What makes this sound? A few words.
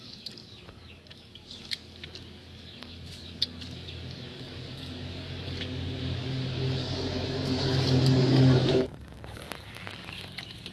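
motor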